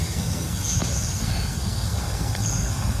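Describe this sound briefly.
Outdoor background.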